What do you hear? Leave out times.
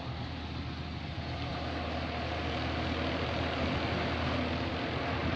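A farm tractor's engine droning steadily with road noise, heard from inside a car close behind it.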